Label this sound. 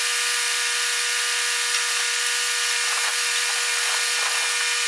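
engine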